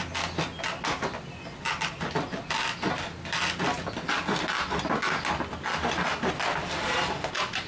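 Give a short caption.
Tin snips cutting through a stiff sheet of dried drumhead hide.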